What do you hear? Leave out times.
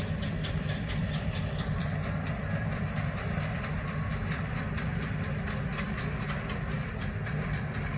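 Hitachi ZX210 amphibious excavator's diesel engine running steadily while the machine works its boom and arm.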